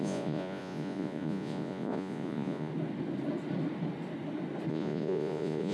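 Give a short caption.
An electric commuter train running between stations, heard from inside the carriage: a steady low rumble, with a few sharp clicks of the wheels over rail joints.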